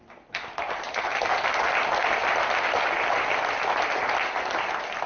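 Audience applauding. The clapping starts suddenly about half a second in, holds steady, and dies away near the end.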